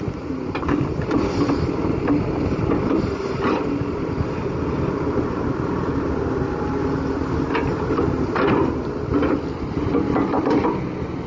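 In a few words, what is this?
excavator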